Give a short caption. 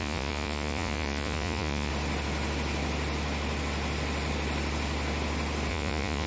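Large sawmill band saw running with a steady low machine hum.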